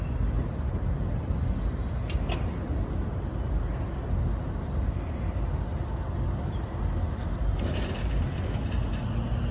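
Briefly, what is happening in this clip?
Steady low rumble of road traffic.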